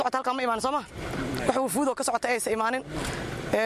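Speech: a woman talking, with a low rumble beneath her voice.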